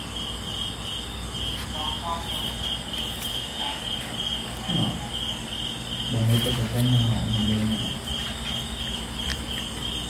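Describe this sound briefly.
Cricket chirping steadily: a high, fast-pulsed trill broken by brief pauses.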